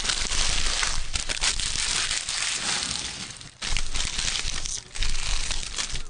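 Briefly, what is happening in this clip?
Torn foil trading-card pack wrappers being crumpled and gathered up by hand.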